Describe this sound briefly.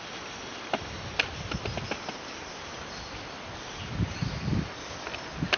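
Outdoor field ambience: a steady hiss.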